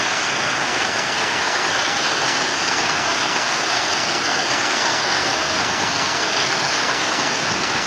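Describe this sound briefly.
Plasser ballast cleaning machine working along the track: its diesel engines, excavating chain and conveyors make a loud, steady din of machinery and rattling stone.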